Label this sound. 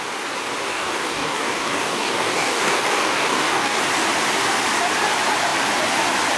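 stream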